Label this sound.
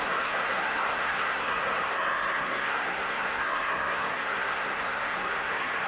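vehicle engine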